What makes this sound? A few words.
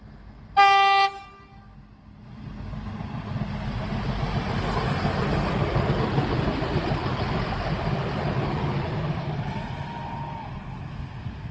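train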